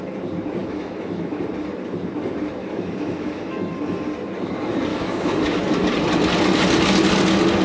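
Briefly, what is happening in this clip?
The locomotive's EMD two-stroke V16 diesel prime mover running, with a steady pulsing beat.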